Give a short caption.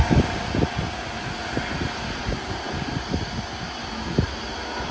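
A double-deck Sydney electric train running into the platform.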